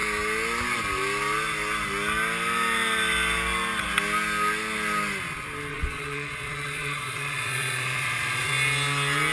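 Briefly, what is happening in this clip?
Arctic Cat snowmobile engines revving up and down in deep snow, with a few short sharp bangs. One of the bangs is a snowmobile's primary clutch exploding at full revs.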